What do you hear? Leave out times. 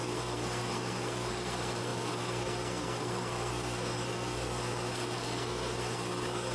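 Steady low hum with a constant hiss from running reef-aquarium equipment such as pumps, unchanging throughout.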